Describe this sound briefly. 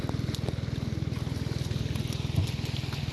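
Small engine running steadily at an even idle-like pitch.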